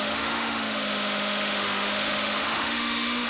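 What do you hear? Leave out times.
Rally car engine heard from inside the car, pulling away hard from a standstill and accelerating up through the gears at full throttle. The pitch climbs and drops back at each upshift.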